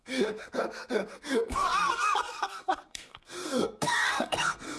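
A man laughing hard without words, a wheezing, cough-like laugh in two bouts with a short break about three seconds in.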